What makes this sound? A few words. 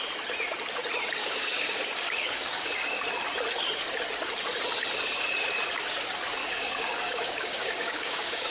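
stream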